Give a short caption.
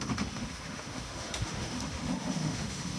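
Home-built dark ride car running along its plywood track under its own drive, a steady low hum with scattered light clicks.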